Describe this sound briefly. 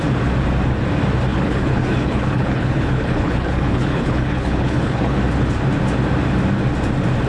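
Diesel engine of a KiHa 47 railcar idling steadily while the car stands still, heard from inside the car.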